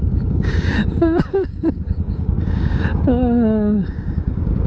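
Suzuki C50 cruiser's V-twin engine and wind heard while riding, a steady low rumble. The rider's voice breaks in twice with short laughing sounds, the second a drawn-out falling 'oh'.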